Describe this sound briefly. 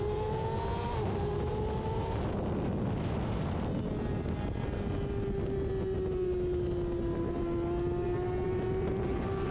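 Kawasaki ZX-6R 636 inline-four engine running hard on a track lap, its pitch climbing and falling several times as the rider accelerates and slows for corners.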